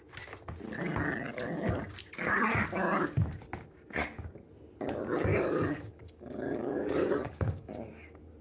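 Small terrier growling in rough bouts as it wrestles and bites a rubber Croc clog, with knocks and scuffles against a hardwood floor. The growling dies away near the end.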